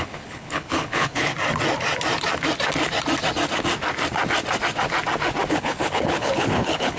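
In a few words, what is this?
hand saw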